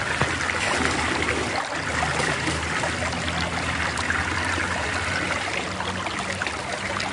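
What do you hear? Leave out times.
Muddy water swirling and draining down a whirlpool vortex, a steady rush of water.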